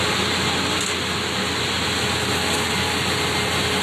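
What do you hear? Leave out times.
Glass-blowing furnace and workshop fans running.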